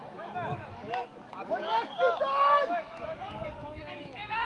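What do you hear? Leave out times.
Several voices shouting and calling out across a football pitch during open play, overlapping.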